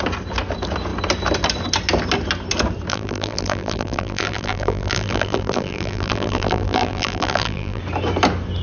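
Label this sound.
hand tinkering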